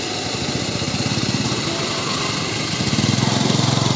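A small engine running with a fast, even beat, getting louder about three seconds in.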